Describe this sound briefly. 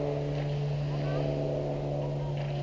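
Ice hockey game ambience: scattered clicks and knocks of sticks, skates and puck, with faint voices.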